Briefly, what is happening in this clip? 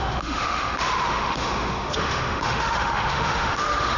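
Pickleball paddles hitting a hard plastic ball in a doubles rally.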